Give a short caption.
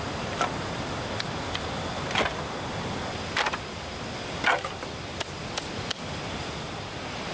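Heavy rain falling in a steady hiss.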